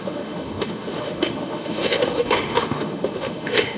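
Several light clinks and taps of a metal spoon against cookware, one sharper clink a little past halfway.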